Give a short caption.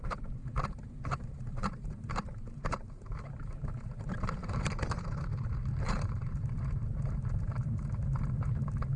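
Schwinn dog bike trailer being towed over the road, heard from inside: a steady, loud rumble of the wheels and frame.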